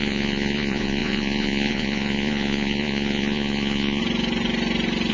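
Outrigger fishing boat's engine idling at a steady, even beat, with no change in speed.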